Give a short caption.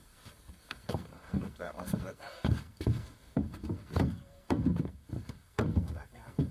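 Irregular wooden knocks, clacks and thuds as pine 2x4 boards are set down and shifted on a plywood deck, with footsteps on the plywood.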